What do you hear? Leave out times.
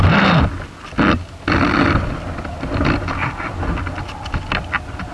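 Irregular knocks, clicks and rustles from a high-altitude balloon's camera payload as it swings and twists, over a low steady hiss.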